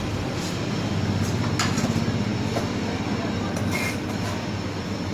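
A steady low hum and rumble, with two light knife strikes on a cutting board, about two seconds in and again about four seconds in.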